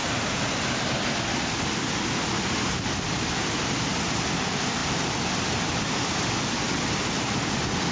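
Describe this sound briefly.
Upper Latourell Falls plunging into its pool: a loud, steady rush of falling water.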